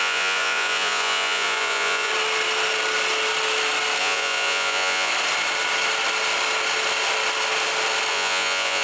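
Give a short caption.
Colchester Mascot lathe's headstock gearing and spindle running at about 1200 rpm with a large chuck fitted, a steady whine over even machine noise.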